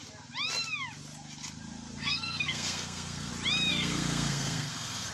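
Four high-pitched kitten mews, each rising then falling in pitch, about one and a half seconds apart, coming from the bag of fake kittens. A low rumble runs underneath, swelling toward the middle.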